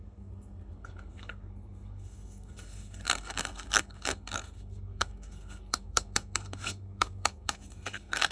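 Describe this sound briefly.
Unboxing of a plastic toy kitchen playset: its pieces and packaging handled, an irregular run of sharp clicks and scratches.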